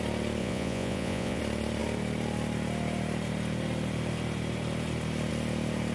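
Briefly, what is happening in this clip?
Small engine of a rice harvester running steadily at a constant speed, without revving up or down.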